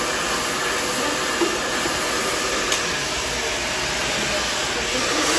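Hand-held hair dryer blowing steadily during a round-brush blow-dry, with a couple of faint clicks.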